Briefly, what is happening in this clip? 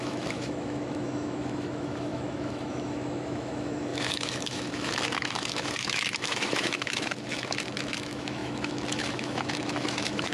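Black plastic trash bags rustling and crinkling as gloved hands rummage through them, with snack wrappers and cardboard boxes shifting.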